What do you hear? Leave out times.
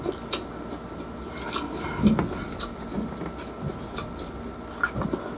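A person eating fried chicken wings: quiet, wet chewing and biting with scattered small clicks and smacks of the mouth.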